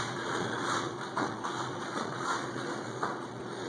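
Soft shuffles and taps of hands being walked across a rubber gym floor, about two a second, with a couple of sharper ticks, over a low steady room hum.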